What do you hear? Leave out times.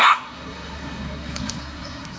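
West Highland White Terrier barking in two volleys of short, sharp barks.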